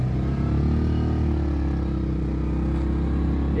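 Motorcycle engine running steadily under way, close up from on the bike, its note holding an even pitch.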